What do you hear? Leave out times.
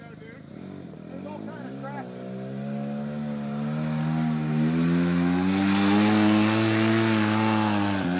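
Weber-turbocharged Polaris RZR4 side-by-side climbing a steep dirt hill under load.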